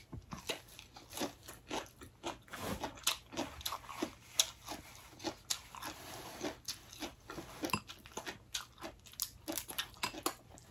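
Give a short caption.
Close-up chewing and crunching of salted marsh crab (ba khía) wrapped in lettuce and herbs, with irregular crunches throughout.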